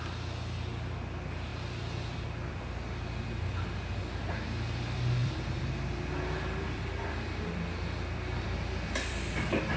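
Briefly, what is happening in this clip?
Sanyo Electric Railway train running, heard from the front of the cab: a steady low rumble of wheels on rail with a faint motor whine rising slowly in pitch as it pulls away from the station.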